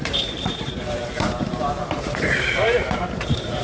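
A volleyball being struck by players' hands and forearms during a rally: several sharp slaps, the loudest about one and a half seconds in.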